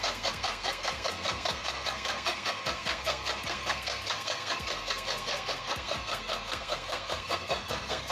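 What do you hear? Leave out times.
Electric chaff cutter running, its motor-driven flywheel blades chopping green fodder in a rapid, regular rhythm over a steady motor whine.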